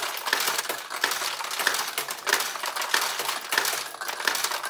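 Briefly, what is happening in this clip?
Old mechanical pachinko machine in play: steel balls clattering and pinging down through the pins of the playfield.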